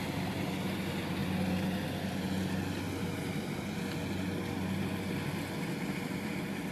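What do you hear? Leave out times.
Engine of a compact tracked rice combine harvester running steadily in the field, with a higher whine above the engine hum that slowly drifts up and down in pitch.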